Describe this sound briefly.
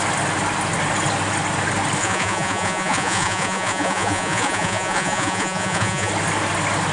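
Aquarium filter running steadily: an even rush of trickling water over a low electric hum.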